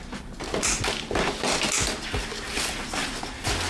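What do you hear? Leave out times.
Scissors cutting through roots and moss packed in a clear plastic moss pole to free the plant's straps: irregular crisp snips and crunches, with a few louder snaps.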